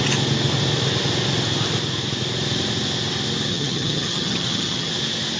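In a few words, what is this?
insects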